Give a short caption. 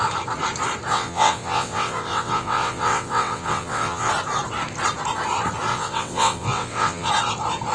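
Muscovy drakes making faint, breathy hissing puffs in quick, irregular series.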